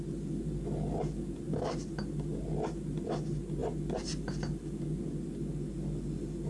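Fountain pen nib scratching across sketchbook paper in short, irregular strokes as lines are inked in, faint over a low steady hum.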